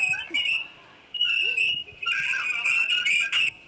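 High-pitched whistling squeal on a phone-in line, like dolphins, coming in several stretches with a short break about a second in. It is audio feedback, which the host blames on the caller's television being turned up.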